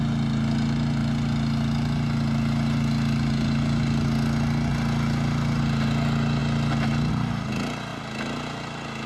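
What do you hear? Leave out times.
Tracmaster 740 two-wheel tractor's engine running steadily, driving a power harrow through the soil.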